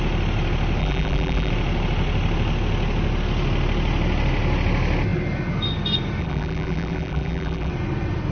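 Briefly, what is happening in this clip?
Steady drone of a running generator engine.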